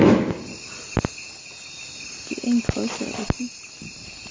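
Night chorus of crickets and other insects, a steady high-pitched trilling, after a loud crackling noise in the first half-second. A few sharp clicks and faint murmured voices sound over it.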